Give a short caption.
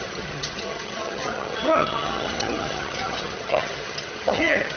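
Bamboo arrows clicking and rattling as they are pulled out of a straw archery target and gathered into bundles, with sharp light clicks scattered throughout.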